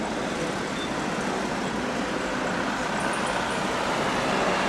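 Steady jet engine noise from airliners on and over the airfield, growing slightly louder near the end.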